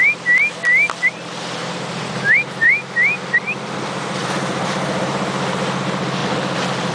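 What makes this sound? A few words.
whistling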